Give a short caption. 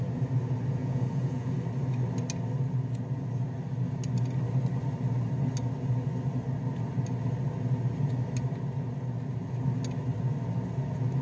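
Steady low mechanical hum of an engine or motor running, with scattered faint metallic ticks from a wrench working the brake-hose banjo bolt on a brake caliper.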